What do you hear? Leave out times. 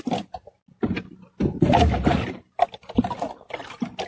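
Handling noise from a fisherman working a handline and bait in a wooden boat: scattered small clicks, taps and knocks.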